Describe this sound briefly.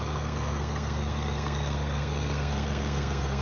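Kubota M6040 SU tractor's diesel engine running steadily under load as it drives a rear rotary tiller through a wet rice paddy, a low drone.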